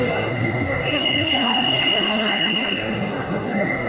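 Several whistles blown in long, steady blasts that overlap, one starting about a second in and holding for about two seconds, another near the end, over a background of voices.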